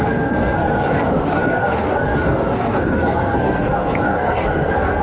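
Wind buffeting the microphone and tyre rumble of a bicycle riding steadily on a paved cycle path, with a thin whine that wavers slowly up and down in pitch.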